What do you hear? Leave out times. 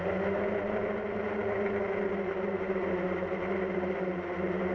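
DJI Phantom quadcopter's electric motors and propellers whirring steadily in flight, heard up close from the GoPro mounted on the drone.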